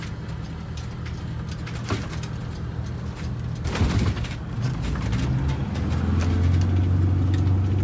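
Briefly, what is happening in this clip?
Detroit Diesel 8V92TA two-stroke V8 diesel, freshly rebuilt with four new pistons and liners, running under load, heard from inside the bus's cab.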